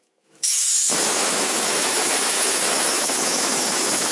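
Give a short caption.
Angle grinder with an abrasive disc grinding rust off a steel crowbar.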